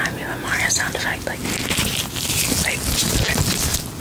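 Disposable rubber gloves rubbing, stretching and crinkling as the hands move close to a microphone. The rubbing grows louder and fuller near the end.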